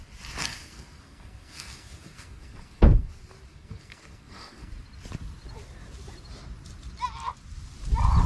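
Footsteps and rustling in dry grass and brush, with a sharp knock about two and a half seconds in and a few brief voice sounds near the end.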